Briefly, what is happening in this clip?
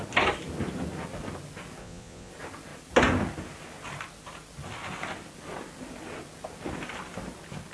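A front door being opened and shut in a hallway: a run of clicks and knocks.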